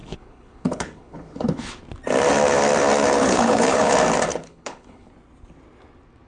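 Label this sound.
power ratchet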